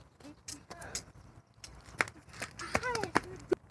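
Scattered sharp knocks and clicks, with a person's voice calling out about three seconds in.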